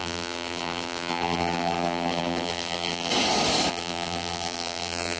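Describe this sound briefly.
Deerma handheld vacuum cleaner running steadily, its motor's faint high whine over the rush of sucked air as the narrow nozzle is worked along a sliding-door track.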